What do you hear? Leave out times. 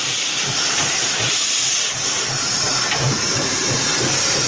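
Steam locomotive 434.2186 pulling away with a train: a slow, uneven beat of exhaust chuffs over hissing steam.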